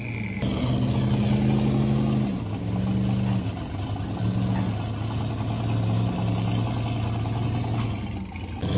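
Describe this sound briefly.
Drag-racing 4x4 pickup engines revving hard at the starting line.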